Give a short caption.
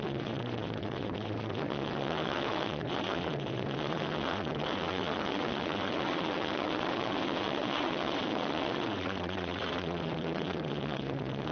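Quad bike engines racing, loud and continuous, each one revving up and dropping back again and again as the riders accelerate and lift off. At times more than one engine note sounds at once.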